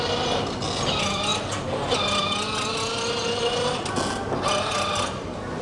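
Plastic wheels of children's ride-on toy cars and a scooter rattling and clicking over a hard floor, with a steady mechanical whir.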